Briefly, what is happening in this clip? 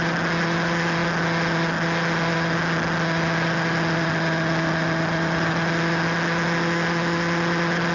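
Motorcycle engine running at a steady cruising speed on the highway.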